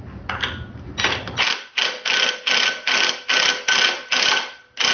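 Cordless impact wrench zapping the flywheel nut tight on a mini bike engine's crankshaft: a soft spin-up, then about ten short hammering bursts in quick succession over a faint steady whine.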